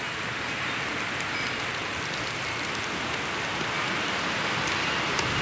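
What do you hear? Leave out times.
Steady hiss of a snowstorm, with wet snow falling on the street and surroundings, growing slowly louder.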